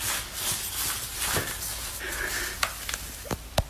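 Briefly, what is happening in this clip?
Steady hiss and low hum with a handful of short, sharp taps and clicks.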